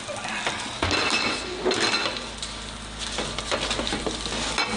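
Metal baking sheet clattering and scraping as it is slid out of an oven and set down on a gas range, with sharp clanks about a second in, near two seconds and again near the end.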